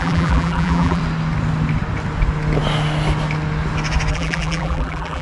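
Wind noise on the microphone while walking along a dirt path, with a steady low hum and a short run of rapid clicking about four seconds in.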